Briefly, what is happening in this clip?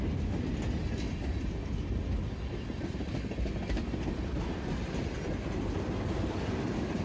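CN freight train of tank cars and boxcars rolling past close by at speed: a steady, loud rumble of steel wheels on the rails, with repeated clicking as the wheels cross rail joints.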